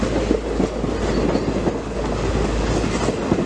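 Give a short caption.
Steam-excursion train's baggage and stainless-steel passenger cars rolling past at close range.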